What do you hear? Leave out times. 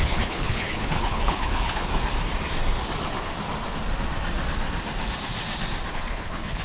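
Distant steam locomotive No. 2890 working its train away along the line, heard under heavy, uneven wind rumble on the microphone.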